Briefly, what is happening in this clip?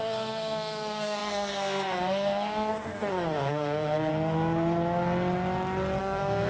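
A hatchback car and a motorcycle launching off a drag-strip start line and accelerating hard.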